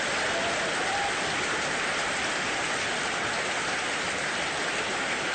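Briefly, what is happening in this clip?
Large audience in a hall applauding loudly and steadily.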